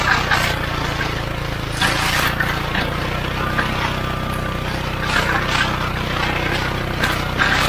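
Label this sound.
utility vehicle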